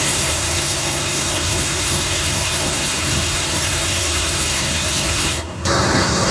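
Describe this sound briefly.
Drill motor spinning a beech-wood handle blank while sandpaper is held against it, a steady motor hum under the rasp of sanding.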